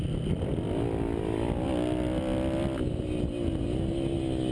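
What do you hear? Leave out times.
Mini motocross bike engine revving up and down again and again as it is ridden along a dirt track.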